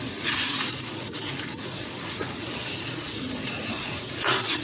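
A silicone spatula stirs and presses a rice-flour dough around a hot non-stick frying pan while the dough sizzles gently in ghee and water. A sharper scrape or tap comes about four and a half seconds in.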